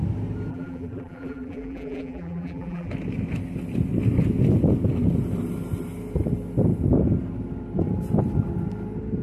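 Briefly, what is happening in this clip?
John Deere compact excavator's diesel engine running under load as the machine tracks and pushes dirt with its front blade.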